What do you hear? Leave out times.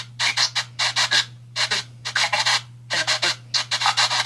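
Smartphone spirit box app sweeping rapidly through FM radio stations.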